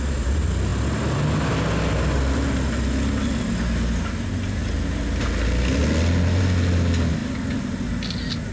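A rock-crawling Jeep's engine working under load as it climbs over boulders, its note rising and falling with the throttle and loudest about five and a half to seven seconds in.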